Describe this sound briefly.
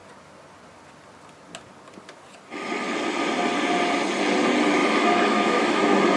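Vintage JVC Nivico radio-cassette recorder switched on.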